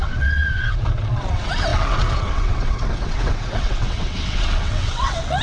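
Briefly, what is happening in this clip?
Riders screaming and yelling on an inverted roller coaster over a loud, steady rush of wind buffeting the microphone and the train's rumble.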